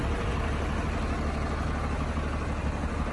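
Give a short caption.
Cummins diesel engine of a 1990 International water truck running steadily at idle.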